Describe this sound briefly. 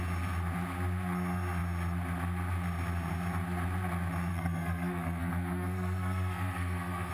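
Homemade quadcopter's four brushless outrunner motors (Turnigy 2217 1050kv) spinning 10x4.5 slow-fly propellers, a loud steady buzz heard close up from the onboard camera.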